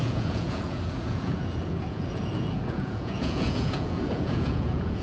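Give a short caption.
New York City Subway 7 train (R188 cars) running along the elevated line, heard from inside the car: a steady rumble of wheels on rail with clicks over the rail joints.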